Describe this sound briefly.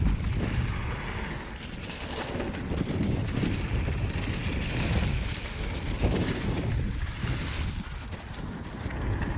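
Mountain bike riding down a leaf-covered dirt singletrack: tyres rolling over leaves, dirt and rocks, with frequent knocks and rattles from the bike over the rough trail, and wind rushing on the microphone.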